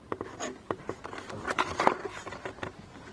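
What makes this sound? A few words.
goat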